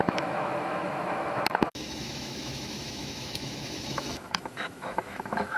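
Hot maple syrup pouring from a steel pipe spout off a pot's ball valve into a coffee-filter-lined strainer: a steady hiss of running liquid with scattered clicks and drips, broken once about two seconds in.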